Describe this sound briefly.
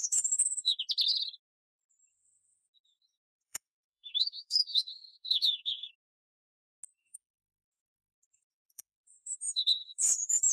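European robin singing.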